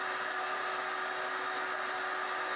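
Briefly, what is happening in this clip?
Craftsman 12-gallon, 6-horsepower wet/dry shop vacuum running steadily: an even rush of air with a constant hum in it, never changing in pitch or level.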